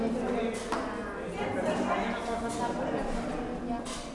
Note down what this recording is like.
In the civil registry offices. I made this recording on august 29th, 2022, at 2:25 p.m. I used a Tascam DR-05X with its built-in microphones. Original Recording: Type: Stereo, Esta grabación la hice el 29 de agosto 2022 a las 14:25 horas. Usé un Tascam DR-05X con sus micrófonos incorporados.